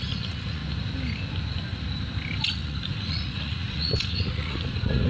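Close chewing of a bite of raw nam-nam fruit, a sour, firm-fleshed fruit, with a few sharp clicks and a patter of small crackles near the end. Faint short high chirps sound in the background.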